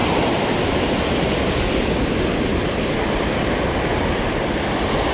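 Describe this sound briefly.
Ocean surf breaking and washing up the sand in a steady wash, with wind buffeting the microphone.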